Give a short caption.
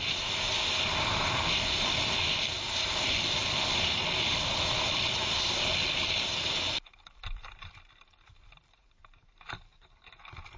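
Wind rushing over a helmet camera on a dirt bike riding at road speed.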